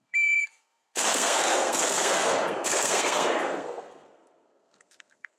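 A shot timer beeps once, and about half a second later an AR-15 carbine fires a rapid string of shots. The reports run together into one continuous blast for about two and a half seconds, then fade out.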